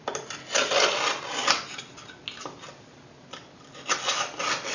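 Scalpel blade trimming the overhanging sandpaper along the edge of a thin wooden sanding stick: short scraping cuts in two spells, with a pause between them.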